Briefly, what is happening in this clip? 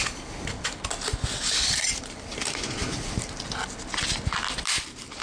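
A knife cutting and scraping at the tape and cardboard of a small box, in short scratchy strokes with clicks and crinkles.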